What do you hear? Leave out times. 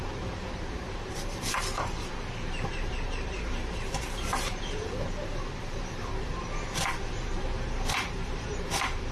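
Chef's knife slicing a small red onion on a wooden cutting board.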